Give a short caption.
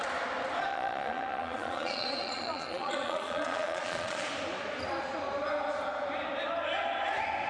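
A basketball bouncing on a wooden gym floor during a game, mixed with voices and shouts from players and spectators, echoing in the large hall.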